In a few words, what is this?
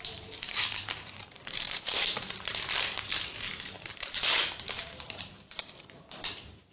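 card pack wrapper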